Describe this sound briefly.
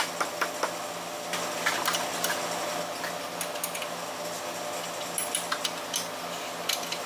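Metal clinks, taps and scrapes as a metal speed square is set against a band saw blade and its vise jaw to square the blade to the vise.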